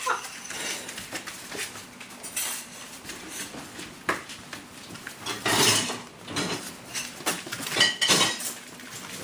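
Puppies romping and wrestling over plush toys: scuffling paws and a run of light clicks and clinks, with louder scrabbling about six and again about seven and a half seconds in.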